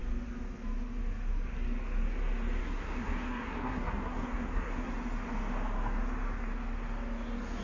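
Road traffic: motor vehicles running and passing, a steady low rumble with an engine hum held throughout.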